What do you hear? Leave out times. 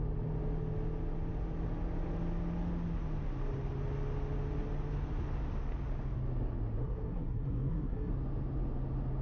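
Mazda MX-5 RF's four-cylinder engine through a Cobalt aftermarket exhaust, driven under load with road noise.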